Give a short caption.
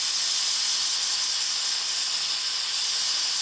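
Heat gun running on its high setting, a steady hiss of blowing hot air as it shrinks wrap over a battery pack.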